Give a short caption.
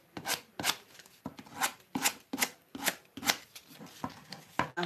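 Sandpaper rubbed in quick back-and-forth strokes along the edge of a wooden plaque, sanding away the overhanging thin decoupage paper.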